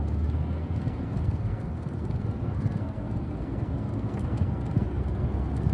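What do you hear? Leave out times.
City bus running, heard from inside the cabin.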